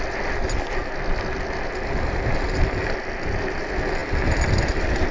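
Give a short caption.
iScooter iX4 off-road electric scooter riding along a paved path: tyre rumble and wind buffeting on the microphone, with a faint steady motor whine under it.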